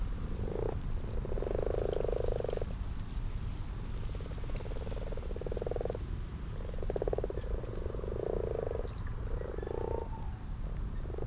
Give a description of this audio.
common frogs and common toads ... xlr sass to zoom h5 ... time edited unattended extended recording ... bird call ... distant tawny owl ...